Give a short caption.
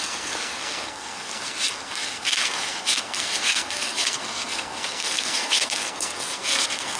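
A custom bushcraft knife shaving curls down a wooden stick to make a feather stick.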